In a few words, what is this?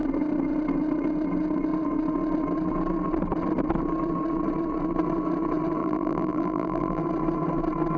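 motor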